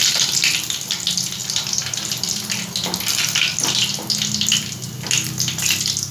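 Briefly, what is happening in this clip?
Whole spices (cumin, mustard seeds, bay leaves and a dried red chilli) sizzling and crackling in hot oil in a kadai, the tempering for dal fry, while a wooden spatula stirs them.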